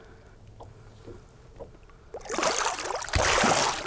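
Water splashing as a musky thrashes in a landing net beside the boat: a few faint drips and ticks, then splashing builds about two and a half seconds in, with a loud splash near the end.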